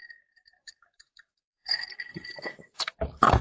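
Irregular clicks and taps, with a short scraping rustle about one and a half seconds in and several sharper knocks near the end.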